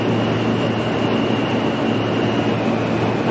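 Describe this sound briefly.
R160A subway car running through a tunnel, heard from inside the car.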